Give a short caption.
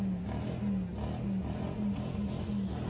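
Car engine revved hard and held at high revs.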